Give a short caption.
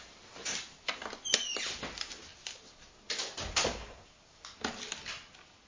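Plastic Lego bricks clicking and knocking as pieces are handled and pressed onto a model.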